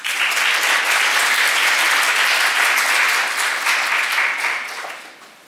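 Audience applauding, the clapping holding steady and then dying away near the end.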